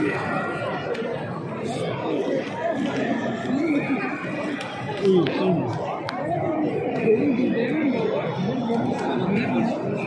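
Indistinct chatter of a large crowd of visitors talking at once, many overlapping voices in a large domed stone hall.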